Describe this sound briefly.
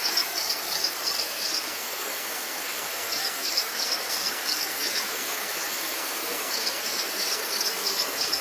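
Shallow mountain stream cascading over rocks, a steady rushing splash.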